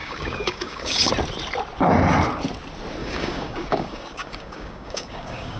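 Water lapping and sloshing around an inflatable fishing board while a fish is played on the rod, with a louder burst of water noise about one and a half seconds in. Short high calls of seabirds come faintly at the start and again near the end.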